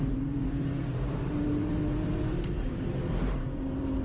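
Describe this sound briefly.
Lexus IS200's engine under hard driving on a race circuit, its note climbing as it pulls and dropping at each gear change.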